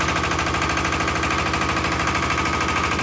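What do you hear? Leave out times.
Concrete mixer's diesel engine running steadily with a rapid, even knocking beat.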